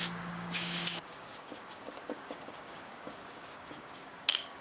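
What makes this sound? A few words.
spray can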